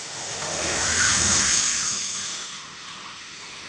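A motor vehicle passing by: its noise swells to a peak about one and a half seconds in and fades away.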